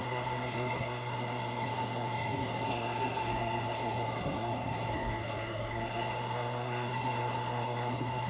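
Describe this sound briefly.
Datsun Stanza doing a stationary burnout: the engine is held at high revs while the rear tyres spin and screech. The sound is steady, with its pitch sagging and recovering a couple of times.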